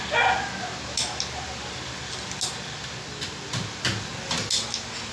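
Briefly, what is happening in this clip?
Sharp metallic clicks from the spring-loaded mechanism of a homemade single-shot pen gun as it is cocked and worked by hand.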